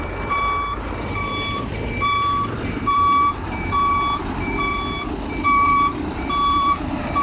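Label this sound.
reversing alarm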